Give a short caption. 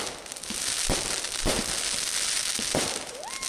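Fireworks going off.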